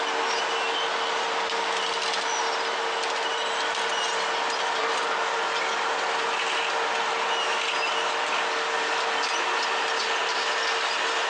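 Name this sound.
heavy transporter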